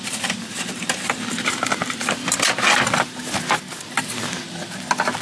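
Wooden stiles and rails and a plywood panel knocking and clattering as they are pushed together into a shaker-style frame for a dry fit, with a burst of knocks about two and a half seconds in and another near the end.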